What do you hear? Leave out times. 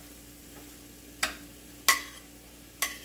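Metal spoon clinking and scraping against a stainless steel frying pan as diced carrots are tipped in and stirred through sautéing vegetables, over a light sizzle and a steady low hum.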